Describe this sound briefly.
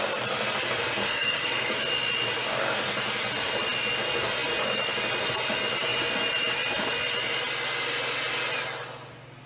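Electric hand mixer running steadily, its beaters churning a thick mash of sweet potato in a stainless steel bowl.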